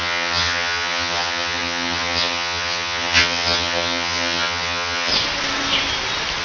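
Steady hiss of room noise, with a single sharp click a little past the middle and a few faint short tones.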